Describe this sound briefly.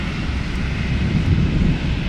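Heavy rain falling in a steady hiss, with a low rumble of wind on the microphone and street traffic below.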